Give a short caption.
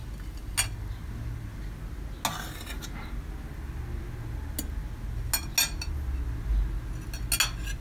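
Metal knife and cake server clinking and scraping against a metal serving tray and a ceramic plate as a slice of baked saffron rice is cut and lifted out: about eight sharp clinks scattered through.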